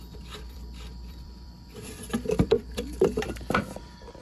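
Water dripping into a metal coffee can held under a hydronic boiler air vent as it is unscrewed by hand. About two seconds in come several sharp metallic clinks and knocks.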